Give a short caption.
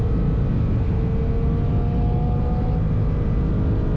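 Honda NT1100's parallel-twin engine running at highway cruising speed, under a heavy steady rush of wind and road noise; the engine's pitch drifts slowly up and down with the throttle.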